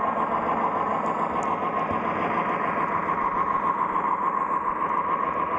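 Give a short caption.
MTH Premier O-scale GP40 model diesel locomotive running, its onboard sound system playing a steady diesel engine drone through a small speaker, over the rolling of the train's wheels on the track.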